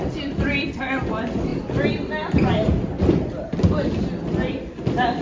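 Indistinct chatter of many people in a large room, with repeated footsteps thudding on a hollow portable stage.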